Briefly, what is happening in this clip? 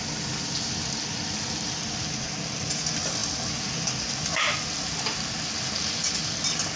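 Chunks of raw jackfruit and potato sizzling in hot oil in a metal pan, stirred with a metal spatula that scrapes and clinks against the pan now and then.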